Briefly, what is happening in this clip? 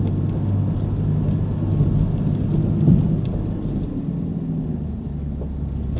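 Land Cruiser 4x4's engine running steadily at low revs while crawling along a dry dirt trail, heard from inside the cab.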